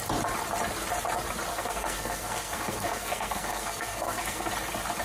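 Pork meatballs deep-frying in a pot of hot oil: a steady bubbling sizzle with scattered small pops and crackles.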